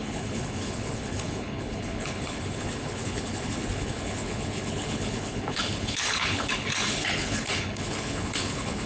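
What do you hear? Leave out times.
Colored pencils scratching and rubbing faintly on paper while shading.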